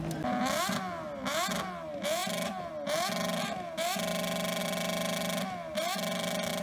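Motorcycle engine revved hard over and over while standing, the pitch sweeping up and down in quick blips. Near the middle it is held at high revs for about two seconds, then blipped again.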